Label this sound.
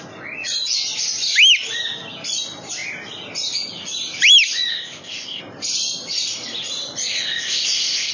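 cockatiel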